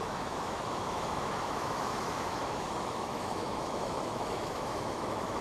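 Creek water rushing steadily over a small fall close by, an even, unbroken noise.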